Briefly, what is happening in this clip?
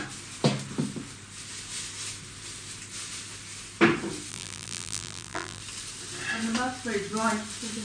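Tinsel garland being handled.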